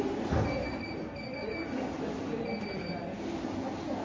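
Banknote counting machine running and feeding notes through as its count climbs, with a thin high whine in two spells. A low thump comes about half a second in.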